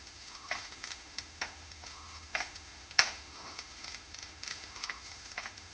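Wooden spatula stirring grated coconut as it dry-roasts in a nonstick frying pan: soft scraping with irregular light taps of the spatula against the pan, the sharpest about two and a half seconds in.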